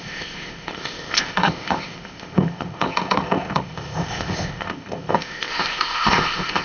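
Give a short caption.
Sharp clicks and knocks of a baitcasting rod and reel being handled in a small boat.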